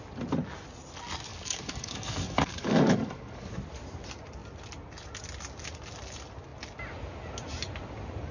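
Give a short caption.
Footsteps and knocks on a wooden deck as a person moves about and settles into a camp chair.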